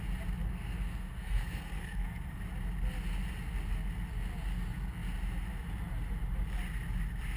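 Steady low rumble of a car driving at town speed, engine and road noise heard from inside the cabin.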